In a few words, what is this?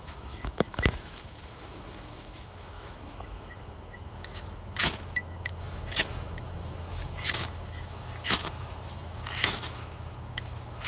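ferro rod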